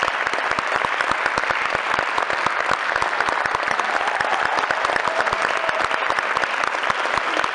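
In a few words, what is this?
audience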